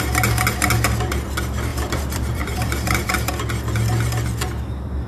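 Wire whisk beating a thin yoghurt and egg-white sauce in a bowl: rapid clicking and scraping of the wires against the bowl's sides, stopping near the end.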